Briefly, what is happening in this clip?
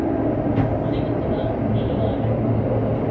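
JR West electric commuter train running through an underground tunnel, heard from inside the front car: a steady rumble of wheels on rail with a constant motor hum.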